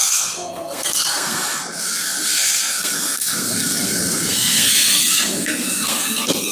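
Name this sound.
handling noise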